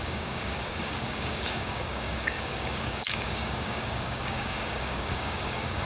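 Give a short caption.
Small fire of dry twigs burning in a pit, quiet apart from a few faint ticks and three sharp snaps of dry sticks.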